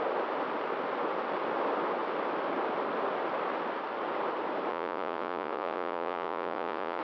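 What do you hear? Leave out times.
Steady rush of airflow and motor noise from a long-range FPV aircraft in flight, picked up by its onboard camera, with a faint steady whine underneath.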